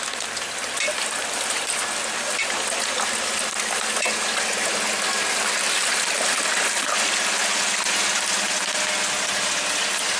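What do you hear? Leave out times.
A trailered fishing boat being backed down a ramp and floated off into a lake, with wind on the microphone. Scattered clicks and rattles come first.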